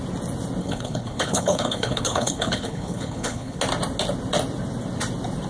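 Computer keyboard keys clicking as a short file name is typed: a quick run of keystrokes starting about a second in, thinning out to a few spaced clicks near the end.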